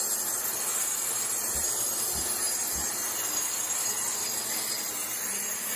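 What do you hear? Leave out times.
Hand-held angle grinder in a dust shroud grinding an old, worn concrete slab surface, running steadily with a high whine, while a shop-vacuum dust extractor draws the dust through the hose.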